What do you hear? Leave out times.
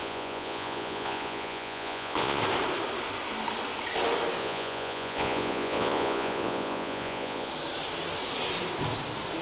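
Electric 1:10 RC touring cars with 17.5-turn brushless motors racing round a track in a sports hall: a steady hum of motors and tyres, with faint whines rising and falling as the cars speed up and brake.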